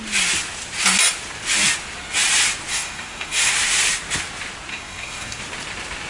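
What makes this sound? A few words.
broom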